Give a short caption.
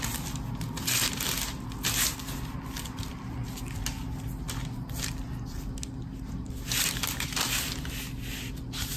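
Crumbly scone dough being pressed and patted together by hands in plastic gloves on parchment paper: scattered rustling and crinkling of the paper and gloves, with a few sharper scrapes and taps, over a steady low hum.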